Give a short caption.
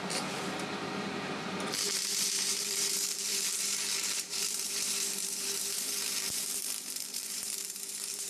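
Stick (manual metal arc) welding.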